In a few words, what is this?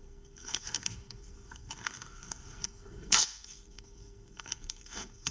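masking tape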